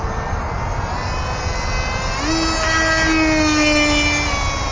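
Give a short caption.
Electric RC delta wing's Grayson Hobby Micro Jet V3 2200kv brushless motor and propeller whining in flight.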